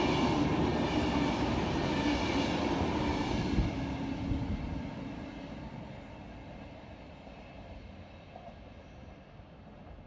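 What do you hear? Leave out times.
A Class 390 Pendolino electric train passing along the platform, swelling up.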